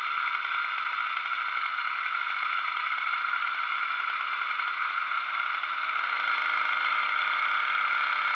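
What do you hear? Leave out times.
80cc two-stroke bicycle engine kit running continuously while riding.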